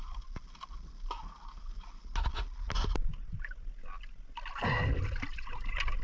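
Water sloshing and splashing with scattered knocks, quieter at first and louder and busier from about five seconds in.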